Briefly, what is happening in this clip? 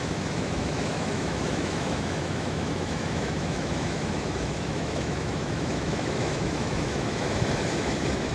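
Steady rush of water from a container ship's bow wave as the hull pushes through the river, with a faint low hum underneath.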